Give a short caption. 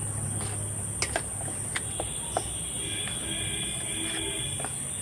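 Steady high-pitched drone of crickets, with a few light clinks of a steel spoon against a steel bowl as fried khaja are turned in sugar syrup.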